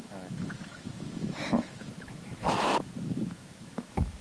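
Canoe paddle strokes splashing in the water right by the microphone: two short splashy whooshes, the second one louder, about halfway through. A sharp knock follows near the end.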